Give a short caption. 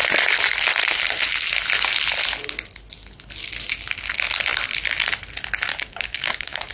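A shiny silver foil wrapper crinkled and crumpled between the fingers close to the microphone.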